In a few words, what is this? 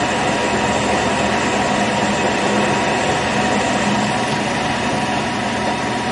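lathe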